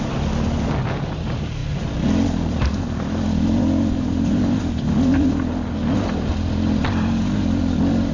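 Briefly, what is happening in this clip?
KTM 250 EXC-F's single-cylinder four-stroke engine running under constantly changing throttle, its pitch rising and falling as the bike is ridden over rough gravel, with stones knocking under the tyres.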